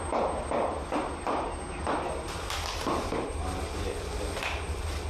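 Rhythmic sharp knocks, about three a second for the first three seconds, then a few scattered ones, over a steady low rumble.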